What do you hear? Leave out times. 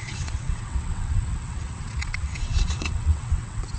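Folding knife carving a divot into a cedar hearth board: a few short scraping cuts into the soft wood, over a steady low rumble.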